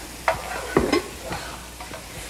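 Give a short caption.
Spatula stirring and scraping food in a frying pan, with a few short scrapes and knocks over a faint steady hiss.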